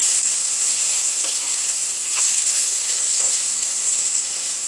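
Boiled corn kernels sizzling in butter with garlic and onion in a small nonstick frying pan, with soft scrapes of a spatula stirring them about once a second.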